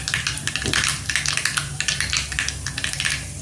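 Mustard seeds spluttering in hot oil in a small tempering pan: rapid, irregular crackling pops that thin out near the end.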